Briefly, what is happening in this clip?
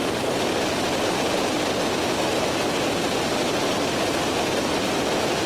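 Skyranger microlight's engine and propeller running at steady cruise, heard from on board as an even, unchanging rushing drone.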